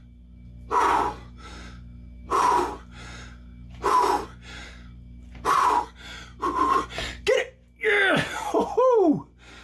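A man's forceful exhalations, one about every second and a half with each rep of a weight-plate reverse curl, then two strained, falling groans of effort near the end.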